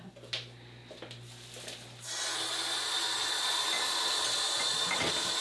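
Kitchen tap turned on about two seconds in, water then running steadily into a stainless steel sink as a dishcloth is rinsed, with one sharp knock near the end.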